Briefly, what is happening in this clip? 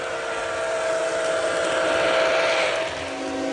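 Steam locomotive whistle blowing long chime blasts.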